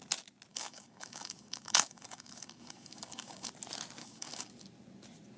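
Shiny foil wrapper of a 1990 Score football card pack crinkling and tearing as it is pulled open by hand. There is one sharp crackle about one and a half seconds in, and the rustling thins out near the end.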